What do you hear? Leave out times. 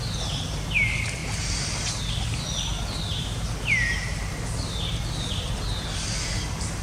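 Forest birds calling: many short, high, downward-sliding chirps repeat throughout, with a few louder descending calls standing out, over a steady low rumble.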